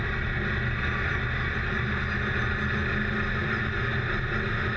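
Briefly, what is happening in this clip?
Race truck's engine running hard at speed, heard from inside the cab.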